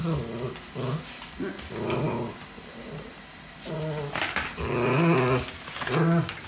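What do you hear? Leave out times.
Miniature schnauzer play-growling in a series of short bouts while it grips and shakes an empty cardboard box.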